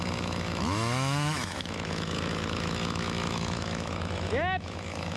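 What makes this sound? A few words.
chainsaw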